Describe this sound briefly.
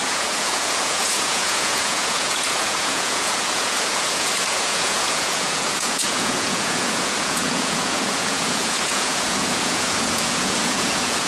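Swollen floodwater creek running, a steady rushing hiss.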